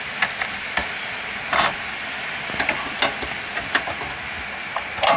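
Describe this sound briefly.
A steady hiss from the gas hob and the frying pan, with scattered clicks and clinks as metal tongs work chops in the pan.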